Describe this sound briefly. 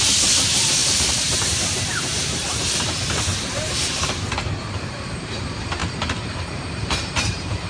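Double-headed narrow-gauge steam tank locomotives starting a passenger train.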